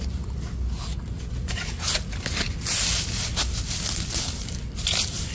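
Small hand hoe digging into soil through a mulch of dry pine needles and dead leaves: a run of irregular scraping, crunching strokes with crackling of the dry litter.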